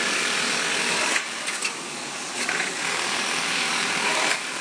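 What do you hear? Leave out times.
Paper collating machine running: a steady hiss.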